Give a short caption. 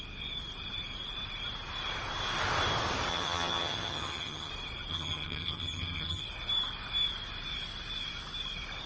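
A steady high-pitched pulsing trill, like an insect's, runs throughout over low background noise. Slow swells of hiss come and go a few times.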